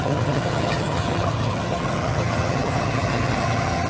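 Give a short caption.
Heavy diesel construction machinery running steadily: a deep, even engine drone.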